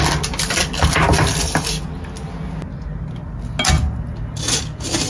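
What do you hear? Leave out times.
Kitchen handling sounds.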